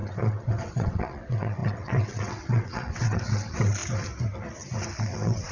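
Footsteps on a dry, grassy hillside slope: a quick run of soft thuds, about three a second, with a steady high rustle or hiss, as heard on a handheld phone.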